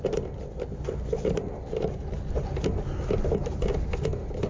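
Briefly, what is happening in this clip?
Handling noises: clicks, small metallic rattles and scrapes as a screwdriver pries the spade-terminal wires off an air conditioner's run capacitor and the capacitor is handled.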